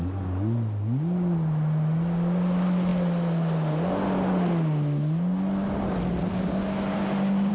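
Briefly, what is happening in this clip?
Yamaha GP1800R SVHO jet ski's supercharged four-cylinder engine accelerating hard.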